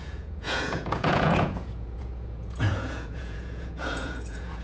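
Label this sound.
breathing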